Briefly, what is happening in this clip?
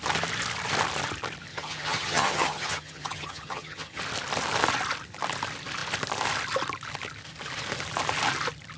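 Dry, grainy red dirt crumbled by hand from a block and trickling into a tub of water.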